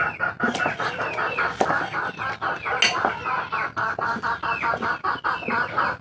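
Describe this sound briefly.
Chickens clucking and chirping in a fast, continuous chatter, with scattered knife strokes on a wooden block.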